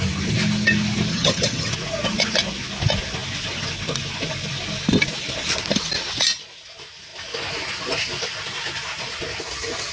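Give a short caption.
Metal parts and tools clinking and tapping now and then.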